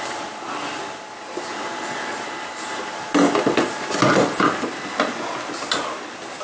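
Plastic parts of a Delta Qool Evolution capsule espresso machine knocking and clicking as they are fitted together during assembly. About three and a half seconds in comes a cluster of sharp knocks and clicks, with a few more single clicks up to about six seconds.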